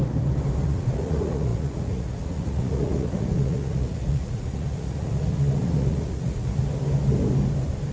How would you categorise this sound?
Sound effects > Vehicles